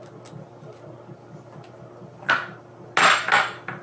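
Glass bowl clinking against a granite countertop: one light knock, then two louder clinks with a short high ring near the end.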